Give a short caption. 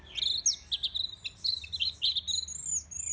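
Orange-headed thrush singing in long bursts of rapid, varied high twittering notes, about five bursts separated by short pauses.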